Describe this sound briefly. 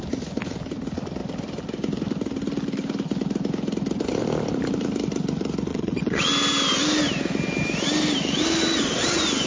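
E-flite F-16 electric ducted-fan RC jet taxiing, its fan whining up and down in short throttle blips.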